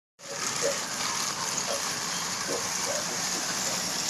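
Battery-powered Trackmaster toy trains running on plastic track: a steady whir of the small motors and gears along with wheel noise on the rails.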